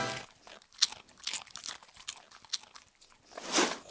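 Crunching of Doritos tortilla chips being bitten and chewed: several separate sharp crunches spaced out, with a louder one near the end.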